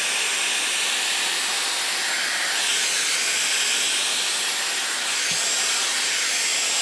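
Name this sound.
hair styler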